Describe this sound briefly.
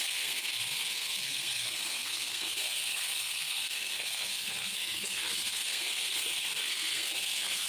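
Sliced potatoes sizzling in hot oil in a karahi: the sizzle starts suddenly as the potatoes go into the oil.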